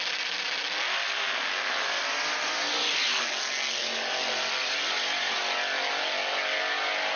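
Turbocharged LS V8 drag car launching at full throttle, its engine note climbing in pitch as it pulls away down the strip. It is loud and rough through a camcorder microphone.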